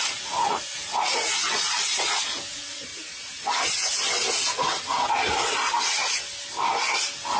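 Vacuum cleaner's crevice nozzle hissing with rushing air, the sound swelling and dropping over and over as a dog snaps and mouths at the nozzle. It cuts off suddenly near the end.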